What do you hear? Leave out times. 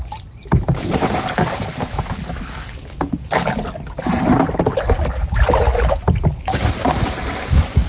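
Water sloshing and splashing as a bucket is dipped into a horse water trough and bailed out, in repeated, uneven bouts.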